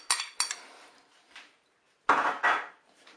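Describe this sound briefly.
Metal spoon clinking and scraping in a small glass bowl as vinaigrette is spooned out over a salad.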